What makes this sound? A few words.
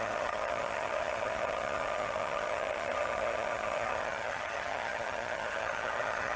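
hair dryer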